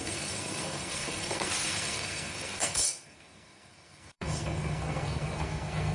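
Arbi (taro) leaf sabzi sizzling as it fries in a steel kadhai, stirred with a steel spoon. About three seconds in, two sharp clinks of metal on metal, then a brief quiet gap before the sizzling resumes with a low steady hum under it.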